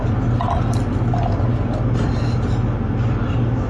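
Canned black beans sliding out of a tin can and dropping onto the food in a glass baking dish, giving a few faint soft clicks in the first second and a half over a steady low hum.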